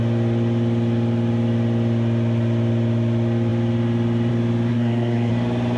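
HKS GT1000+ Nissan GT-R's tuned twin-turbo VR38DETT V6 running steadily while being warmed up. Near the end the engine note dips briefly, then picks up again.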